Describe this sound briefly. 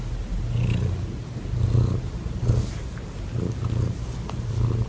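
A black-and-white domestic cat purring faintly while being scratched under the chin and neck, the low purr swelling and easing in a repeating rhythm, with faint rustles of fingers in its fur.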